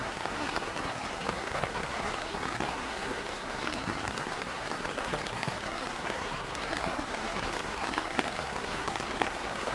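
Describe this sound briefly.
Light rain falling steadily on an umbrella canopy: an even hiss of many small drops.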